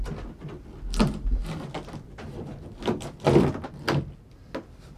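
Several knocks and scraping clatters as a fiberglass interior cap above a bus windshield is worked loose with a flat hand tool. The loudest, longest one comes about three and a half seconds in.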